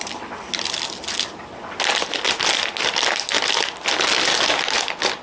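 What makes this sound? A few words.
knife chopping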